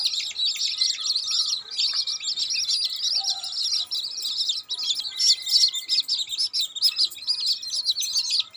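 Domestic chicks peeping continuously, a dense run of high-pitched cheeps overlapping one another.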